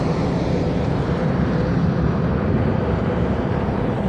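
Single-engine propeller light aircraft flying overhead, its engine droning steadily over a noisy background.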